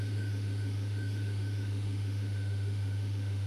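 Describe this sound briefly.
2003 Chevy Avalanche V8 engine idling steadily, a constant low hum.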